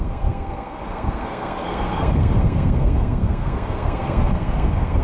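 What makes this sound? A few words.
jet engine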